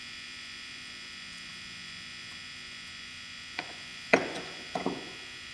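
A steady electrical hum in the recording, with a few short sharp clicks and knocks about four and five seconds in, the loudest near four seconds, as the small drain screw is worked into the bottom of a Marvel Schebler carburetor body by hand.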